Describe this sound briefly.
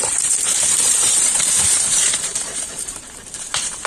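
Hunting dog sniffing and panting while it works the scent through brush.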